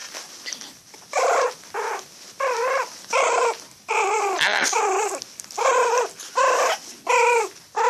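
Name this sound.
puppy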